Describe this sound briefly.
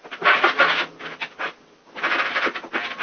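Light, irregular taps, clicks and scrapes of hands handling a wall cabinet and its hardware.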